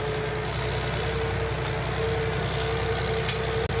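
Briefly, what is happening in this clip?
Heavy tracked trench-digging machine working under load.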